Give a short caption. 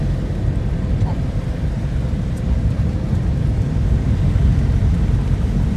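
Cabin noise inside a moving Toyota van: a steady low engine and road rumble.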